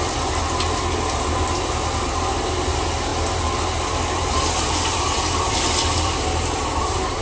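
Handheld shower head spraying water onto a dog's wet fur in a bathtub, a steady rush as the coat is rinsed.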